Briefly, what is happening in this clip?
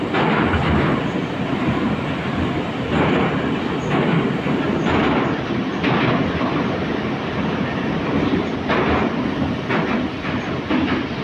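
Type 81-722.1 metro car running at speed in the tunnel, heard from inside the passenger saloon.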